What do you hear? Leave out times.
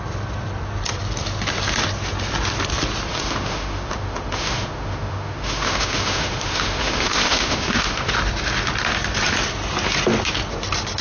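Large paper instruction sheets and building plans being unfolded and handled, rustling and crinkling in irregular bursts with quieter pauses between.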